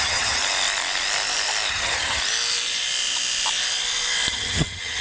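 Battery-powered electric toothbrush buzzing steadily with a high whine as its head scrubs soil off a dug-up brass medal; a lower steady hum joins about halfway through.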